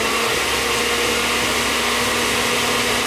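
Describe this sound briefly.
Countertop blender with a glass jar running at a steady speed, chopping fresh herbs into white vinegar.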